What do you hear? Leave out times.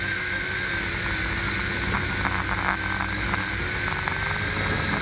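Small camera drone's electric motors and propellers whining steadily, heard from the camera on board; the pitch wavers up and down as the drone holds and adjusts its position in a hover.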